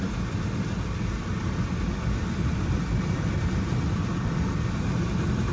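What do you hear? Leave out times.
Steady road noise inside a car cabin, driving at highway speed on a rain-wet road: a constant low rumble of engine and tyres.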